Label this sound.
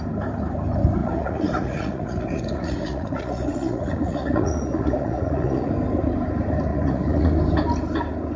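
excavator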